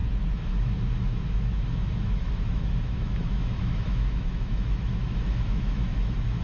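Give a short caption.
Steady low drone of a light aircraft in flight, its engine and rushing air heard inside the cockpit, unchanging throughout.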